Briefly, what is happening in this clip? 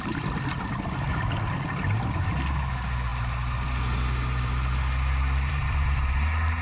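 Underwater sound picked up through a dive camera's housing: a steady watery hiss with fine crackling.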